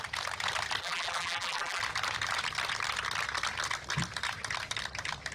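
A crowd applauding: dense, steady clapping that dies away as the next speaker begins.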